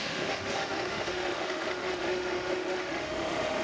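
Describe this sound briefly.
Scattered clicks and knocks.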